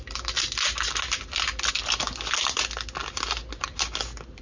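Foil Pokémon booster pack wrapper crinkling in the hands as it is torn open, with irregular sharp crackles, a few of them louder.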